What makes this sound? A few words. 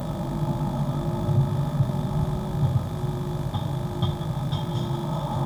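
hum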